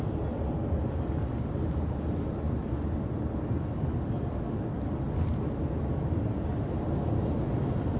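Steady road and engine noise inside a Ford car's cabin cruising at motorway speed, a dense low rumble. It cuts off abruptly about eight seconds in.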